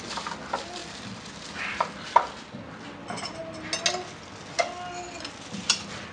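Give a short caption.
A plastic-gloved hand rubs marinade into the skin of a raw whole chicken in a pan, making wet squelching and crinkling of the glove.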